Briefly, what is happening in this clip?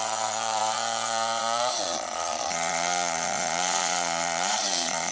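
Stihl 070 two-stroke chainsaw running under load as it rips lengthwise down a very large log.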